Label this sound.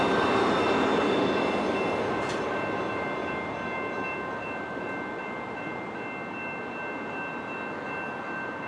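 train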